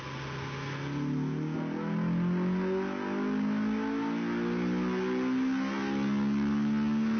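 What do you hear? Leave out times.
Honda K20A four-cylinder engine in a Civic hatchback on a chassis dyno, breathing through a 3-inch exhaust with a Magnaflow muffler.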